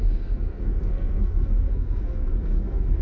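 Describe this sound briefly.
Jeep Wrangler engine running with a steady low rumble.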